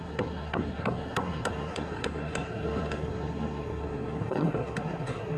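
Quick run of about eight sharp taps, roughly three a second, then a heavier knock about four and a half seconds in: a hand tool being struck into the roof edge to pierce a hole.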